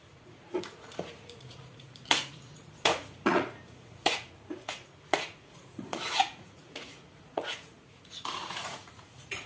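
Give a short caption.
Steel spoon clinking and scraping against a steel mixing bowl while rice flour is stirred into a soft dough mixture.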